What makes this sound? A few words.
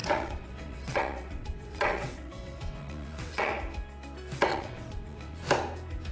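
knife chopping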